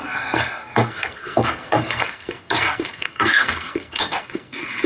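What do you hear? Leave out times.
Eating at the table: chopsticks and a wooden spatula clicking and clinking against a frying pan and plates, with chewing and slurping of rabokki noodles and rice cakes.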